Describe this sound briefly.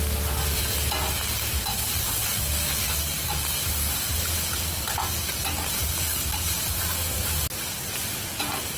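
Fried rice sizzling on a hot round black griddle pan while metal spatulas stir, chop and scrape it, with many sharp clicks as the spatula edges strike the pan.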